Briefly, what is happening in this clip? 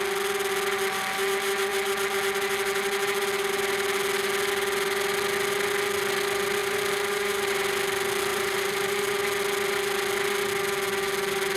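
Sunnysky 2300KV brushless motors driving 5x4 propellers on a QAV250 quadcopter in flight, heard close from its onboard camera. The whine is steady and loud, and its pitch wavers slightly with throttle.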